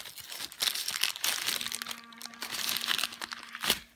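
Black plastic mailer bag crinkling and rustling as hands handle and open it, with a sharp click about three and a half seconds in.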